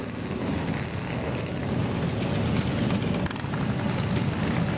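Motorcycle engines running nearby, growing louder about two seconds in.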